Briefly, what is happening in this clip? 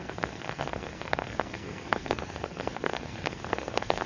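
Steady rain with the patter of many separate drops.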